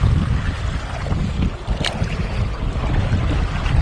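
Strong wind buffeting the microphone in an uneven low rumble, with choppy water lapping at the shore. A single sharp click about two seconds in.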